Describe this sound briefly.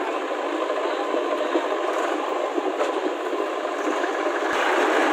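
Massey Ferguson 241 DI tractor's diesel engine running as it pulls a trailer past.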